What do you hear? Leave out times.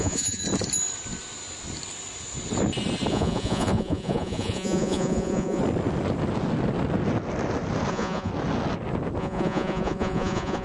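Wind buffeting the camera microphone on a moving bicycle.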